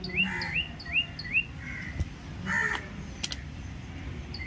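Birds chirping outdoors: a quick run of short, repeated chirps, about two a second, over the first second and a half, then scattered calls and a few faint clicks.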